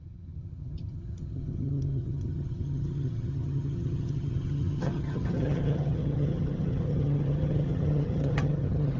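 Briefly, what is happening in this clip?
Bobcat S250 skid steer's diesel engine running, heard from inside the cab.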